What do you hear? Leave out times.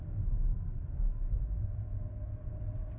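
Car engine and road rumble heard from inside the cabin while driving up a winding hill road, steady and low.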